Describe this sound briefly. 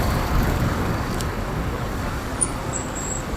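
Car cabin noise while driving slowly along a town street: a steady low engine and tyre rumble.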